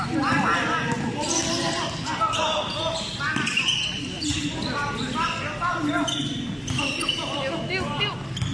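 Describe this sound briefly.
Basketball being dribbled and bounced on a hard court during a game, under continuous shouting and chatter from players and spectators.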